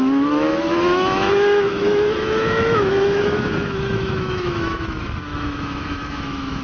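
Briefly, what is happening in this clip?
BMW S1000RR superbike's 999 cc inline-four engine under racing load.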